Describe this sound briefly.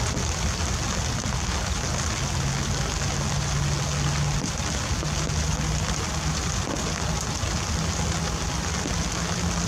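Light rain.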